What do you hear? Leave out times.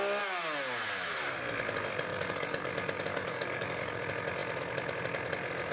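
Poulan Pro 380 two-stroke chainsaw running at idle.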